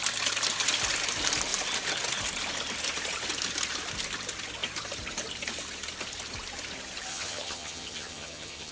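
Tilapia splashing and snapping at the surface of a tightly stocked tank as feed pellets go in, a dense spatter that starts suddenly and slowly dies away, over a steady trickle of circulating water.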